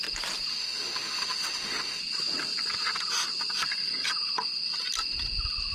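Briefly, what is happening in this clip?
A steady insect drone in two high, unchanging tones, with small clicks and rustles as bamboo strips are wound and tied by hand.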